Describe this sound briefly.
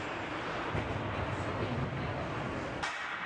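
Arena crowd noise with indistinct voices.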